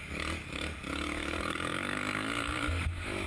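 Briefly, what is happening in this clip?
KTM 450SX four-stroke single-cylinder dirt bike engine ridden hard round a motocross track, the revs rising and falling again and again through throttle and gear changes, with short drops in level as the throttle is shut. Heard from a helmet camera, with a heavy low rumble of wind on the microphone.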